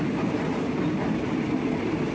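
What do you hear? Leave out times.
Train running along the track: a loud, steady rumble of wheels on rails, heard from inside the carriage.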